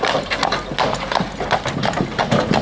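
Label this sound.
horse hooves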